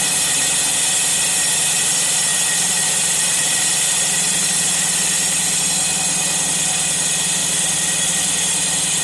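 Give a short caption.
Freshly rebuilt VW 1600cc single-port air-cooled flat-four in a Type 2 bus.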